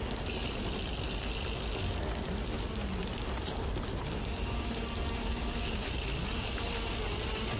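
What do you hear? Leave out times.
Merida Silex gravel bike riding over a gravel track: tyres crunching on loose stones with constant small rattles and clicks, and wind buffeting the microphone.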